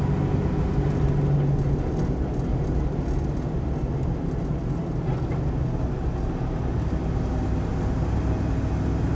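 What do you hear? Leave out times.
Land Rover 90's 3.5-litre Rover V8 engine running steadily while the vehicle drives along, heard from inside the cab together with road and drivetrain noise.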